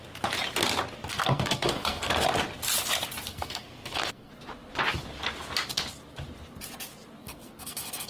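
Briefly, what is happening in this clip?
Marker pen scribbling on a spiral notepad page in many short, quick strokes.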